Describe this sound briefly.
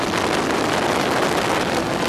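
Onboard sound of a Locost race car's Yamaha R1 inline-four motorcycle engine running at racing speed, largely buried under wind rushing over the microphone.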